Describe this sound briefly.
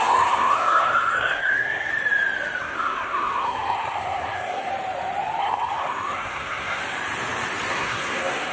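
An emergency vehicle's siren wailing.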